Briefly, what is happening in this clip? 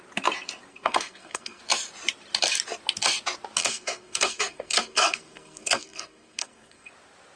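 Kitchen knife slicing green leaves against a wooden cutting board.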